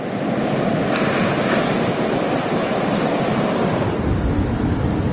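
Heavy hurricane surf breaking and washing, a steady rush of ocean noise that turns duller and deeper after about four seconds.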